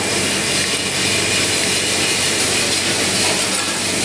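Steady hissing roar of a high-pressure gas burner on a commercial kitchen range, firing under a pan, with a faint low hum underneath.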